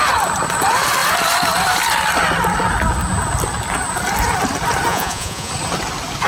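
Electric motor and gear train of an RC scale rock crawler whining at crawl speed, its pitch wavering up and down with the throttle and fading over the first few seconds. A single sharp click near the end.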